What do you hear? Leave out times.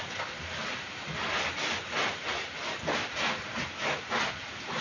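Wet cloth scrubbing the top of a raw wooden tree-trunk slab in repeated back-and-forth strokes, each stroke a short swish, with hot soapy water.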